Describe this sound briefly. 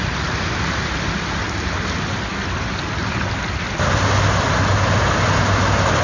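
Vehicles driving through deep floodwater.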